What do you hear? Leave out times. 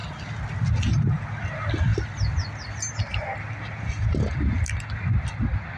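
Rustling and light thumps of movement through dry brush over a steady background hum.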